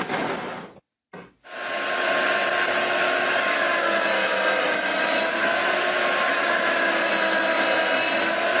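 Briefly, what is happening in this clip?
Drill press running and boring a hole through a plywood disc, the motor's pitch wavering under load.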